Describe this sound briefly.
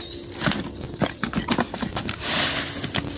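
A flat-coated retriever nosing and pawing through dry fallen leaves and twigs at the base of a tree stump, digging out a hidden geocache.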